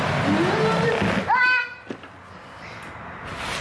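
Loud crackling, rustling handling noise with brief bits of voice; it dies down about two seconds in, leaving a quieter stretch.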